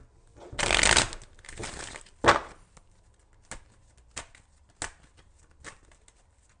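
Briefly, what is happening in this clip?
A deck of oracle cards being shuffled and handled.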